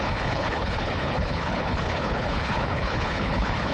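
Truck-mounted multiple rocket launchers firing a salvo: the continuous, steady roar of rockets leaving the launch tubes.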